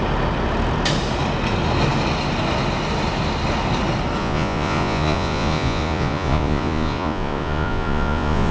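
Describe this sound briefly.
Volvo wheel loader's diesel engine running steadily under load.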